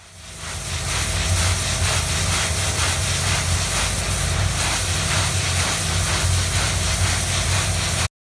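A 4000 psi hot-water pressure washer's wand spraying a concrete floor: a steady hiss over a low hum, fading in over about a second after a short click.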